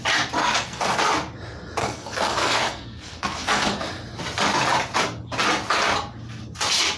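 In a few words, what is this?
plastering trowel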